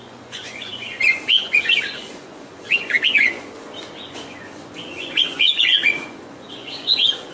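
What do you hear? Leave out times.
Caged red-whiskered bulbuls singing.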